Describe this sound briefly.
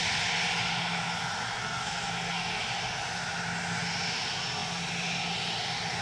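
Gulfstream business jet taxiing past on its two rear-mounted jet engines: a steady whine and rushing hiss over a low hum.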